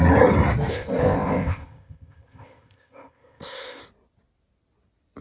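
Alaskan malamutes play-fighting, growling and grumbling in a rough, noisy rumble for about two seconds, followed by a few brief, quiet scuffling noises.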